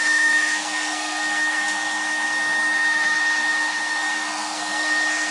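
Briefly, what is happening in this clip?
A few light handling knocks.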